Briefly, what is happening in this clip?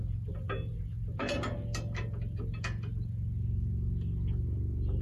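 Yanmar SA324 compact tractor's three-cylinder diesel engine idling steadily, with scattered sharp metallic clicks and clanks.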